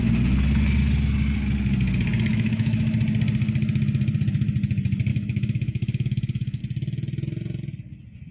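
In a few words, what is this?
truck engine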